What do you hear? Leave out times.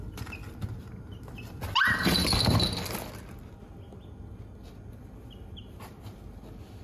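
Young chickens giving short chirps now and then, with light clicks from scratching and pecking on a tarp floor.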